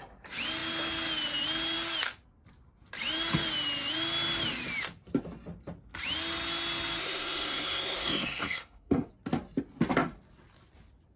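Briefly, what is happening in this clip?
Cordless DeWalt drill pre-drilling pilot holes in a 2x4 block.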